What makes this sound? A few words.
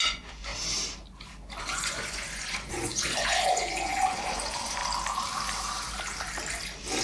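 water tap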